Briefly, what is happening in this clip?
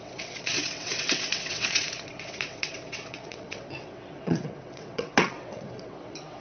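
Cooking oil pouring from a plastic bottle into a non-stick frying pan, a splashy trickle.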